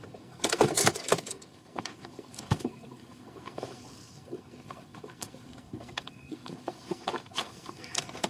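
Handling noise as a small fish is unhooked on a boat's deck: a quick run of sharp knocks about half a second in, then scattered light clicks and rustles.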